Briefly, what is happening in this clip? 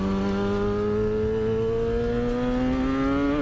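Sport motorcycle engine pulling steadily up through the revs as the bike accelerates along the road. The engine note climbs slowly and evenly in one long rise.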